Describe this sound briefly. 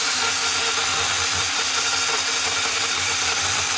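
Foredom flex-shaft rotary carving tool with a burr running steadily with a whine as it grinds wood.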